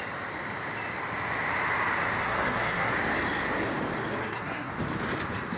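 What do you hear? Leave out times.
Long freight train of boxcars rolling slowly along the track: a steady rumble and rattle of wheels on rail.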